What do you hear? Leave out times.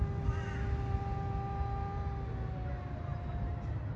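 Two cats in a face-off, yowling long, drawn-out, wavering threat calls at each other: a territorial standoff before a fight.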